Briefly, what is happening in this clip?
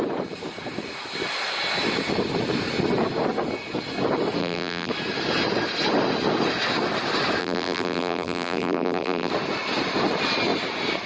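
Boeing 767-300 jet engines on approach and landing.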